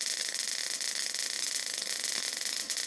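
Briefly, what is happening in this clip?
MIG welding arc in short-circuit transfer running a root pass with 0.035-inch ER70S6 steel wire from an Eastwood MIG 250: a steady, dense crackle as the wire repeatedly shorts into the weld pool.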